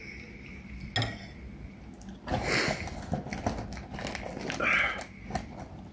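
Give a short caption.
A person chewing and crunching food close to the microphone, in irregular bites. There are a few louder noisy bursts.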